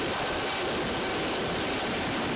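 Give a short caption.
Loud wind rush over an onboard camera on a VAS Banshee FPV flying wing in fast flight, with the steady whine of its 4S electric motor and propeller underneath.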